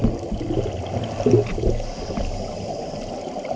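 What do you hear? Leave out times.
Scuba diver breathing through a regulator underwater.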